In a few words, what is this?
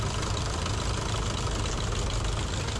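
tractor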